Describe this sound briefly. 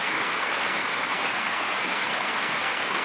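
Waterfall pouring over rocks.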